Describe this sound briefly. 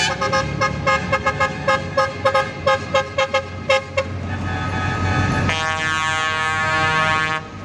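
Truck air horns sounding over and over as heavy trucks pass: long held chords and rapid runs of short blasts, over diesel engines and tyre noise.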